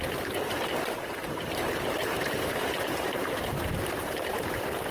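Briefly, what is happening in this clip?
Hailstones and rain pelting down in a dense, steady crackling patter, easing briefly a few times.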